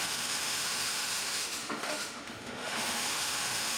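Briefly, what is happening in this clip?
Automatic chain-link fence weaving machine running.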